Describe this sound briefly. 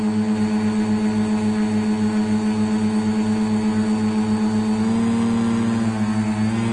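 Carbon quadcopter's electric motors and propellers droning steadily close to the onboard camera, with a regular pulsing in the sound.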